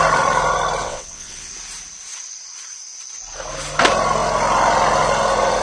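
African forest elephant roaring twice, each call a loud, drawn-out rumbling roar of a few seconds, with a sharp click about three and a half seconds in.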